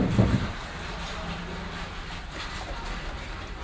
maybachufer, wochenmarkt, fischstand - marktaufbau, fischstand
09.09.2008 8:45
marktaufbau, fischstand, rollwagen fährt vorbei, mann säubert kisten und fische.
before opening, fish stand, man cleans boxes and fishes.